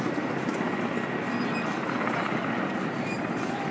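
Firefighting helicopter in flight, its rotor and engine making a steady drone.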